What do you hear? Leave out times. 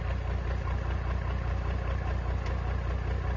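Bulldozer's diesel engine running hard and steady.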